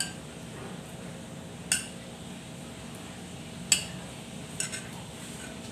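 Metal utensil clinking against a china plate and a steel wok while sauced fried fish is served: about five short, ringing clinks, the two loudest about two seconds apart, the last two close together.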